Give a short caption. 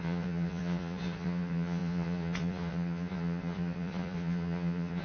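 A steady low hum over a faint hiss of room noise, with a few faint ticks.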